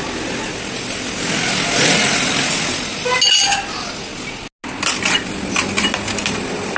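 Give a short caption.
Steel motorcycle front-fork tubes and parts clinking and knocking against a metal drip tray as they are handled and washed.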